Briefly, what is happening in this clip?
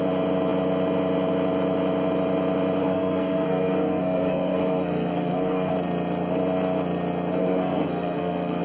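Electric radiator cooling fan, driven through its PWM-controlled fan control module, running at full speed at 100% duty cycle with a steady hum.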